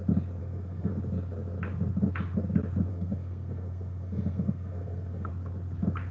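Scattered soft clicks and knocks at a computer desk, with a cluster near the end, over a steady low hum.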